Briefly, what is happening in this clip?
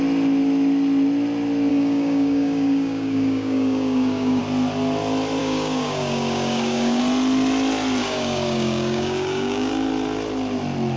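Lifted mega-truck engines revving hard under load while pulling a weight-transfer sled in a wheelstand, the engine pitch swinging up and down as the trucks bog and rev. Several runs are cut together, so the engine note changes abruptly a few times.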